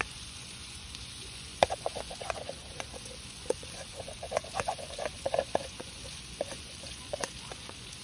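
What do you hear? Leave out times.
Food sizzling in a pan.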